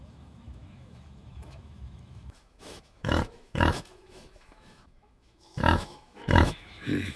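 Piglet giving four loud short calls, in two pairs about three and five and a half seconds in. Before them a low steady rumble; near the end a quicker run of short sounds.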